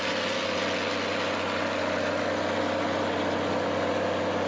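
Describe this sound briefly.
Minneapolis-Moline tractor engine idling steadily.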